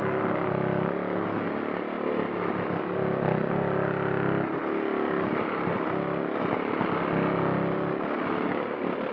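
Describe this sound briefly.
Cordless power windshield cut-out tool running steadily with a dense mechanical buzz as its blade cuts through the urethane bead holding a BMW E36 M3's windshield.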